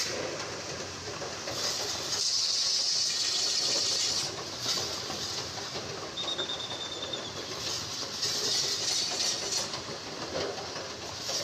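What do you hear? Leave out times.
A pair of racing bulls dragging a wooden beam-and-wheel rig round a circular dirt track.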